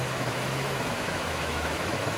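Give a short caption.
A wooden longboat's motor running as the boat pushes up through rapids.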